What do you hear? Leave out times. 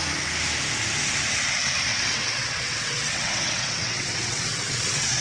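Road traffic on a wet road.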